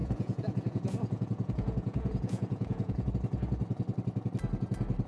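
A boat's engine running steadily at close range, a fast, even putt-putt pulse, with a few short sharp hits on top.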